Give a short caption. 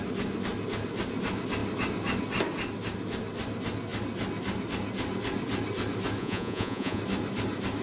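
Say-Mak self-contained air power hammer running with its ram held up and not striking: a steady, fast rhythmic chuffing from its built-in compressor over a motor hum.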